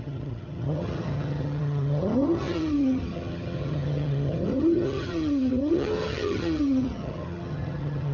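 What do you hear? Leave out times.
Honda CBR600F4's inline-four engine heard from the rider's seat, holding a steady note.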